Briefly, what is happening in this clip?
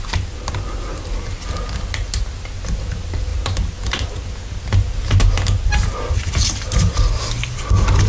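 Irregular small clicks and taps of hands handling wiring and connectors while joining the motor wires of a mobility scooter.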